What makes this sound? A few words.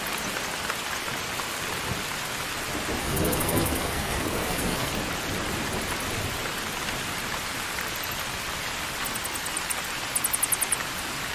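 thunderstorm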